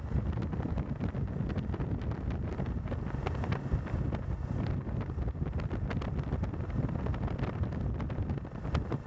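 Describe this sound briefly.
Wind buffeting the microphone of a handlebar-mounted camera on a moving Yamaha motorcycle, over the low drone of the bike's engine.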